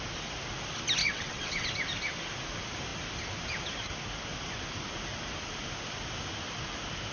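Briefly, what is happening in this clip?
Water running steadily over a small cascade into a garden pond.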